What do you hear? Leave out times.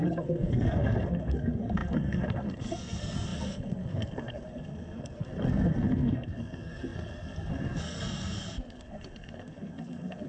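Scuba regulator breathing heard underwater.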